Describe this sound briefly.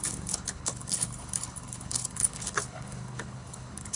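Metal hooks and links on a swing-set bar clinking and rattling over and over as a child swings and hangs from the bar.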